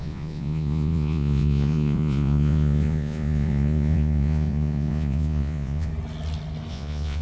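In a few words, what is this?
vehicle engine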